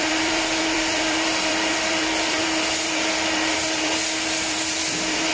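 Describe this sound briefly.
Automatic cooking-oil bottling and labelling line running: a steady machine hum with a constant hiss over it.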